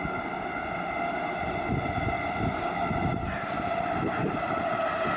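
Metro train pulling into an underground station: a steady high whine of several tones over a rumble with a few knocks, growing slowly louder as it approaches.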